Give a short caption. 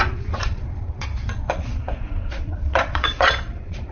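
Irregular clicks, clinks and knocks of the two-piece belt cover being handled and fitted around the handwheel of a JUKI LU-1560N industrial sewing machine.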